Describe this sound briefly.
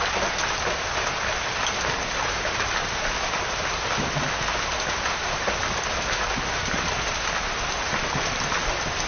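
Palmyra kavum batter deep-frying in hot oil in an aluminium wok: a steady sizzle with scattered pops and clicks.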